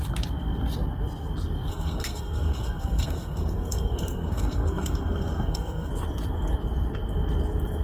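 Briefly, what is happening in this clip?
A kitten chewing and licking wet cat food from a pouch: irregular small wet clicks and smacks throughout, over a steady low rumble and a faint steady high whine.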